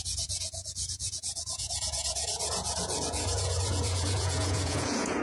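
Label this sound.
pastel rubbing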